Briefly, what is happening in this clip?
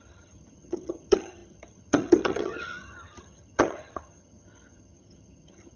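Sharp, irregular taps and knocks of a plastic cup and its lid against a wooden tabletop, about ten in all, some in quick pairs.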